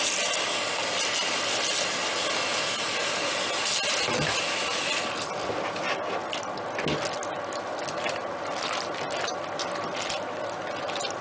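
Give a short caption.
Kitchen tap running into a plastic bowl of diced aubergine as hands rinse and stir the cubes, with a few knocks of the plastic bowl and colander against the stainless steel sink.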